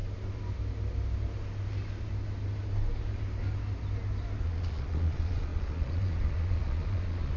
Hotel International, Zagreb
draught in the corridor 9thfloor and the sound from the open window
City of Zagreb, Croatia, 9 June